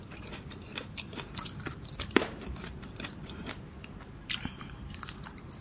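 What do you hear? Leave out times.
Close-miked chewing of a mouthful of rice and grilled fish, with wet mouth clicks and small crunches throughout.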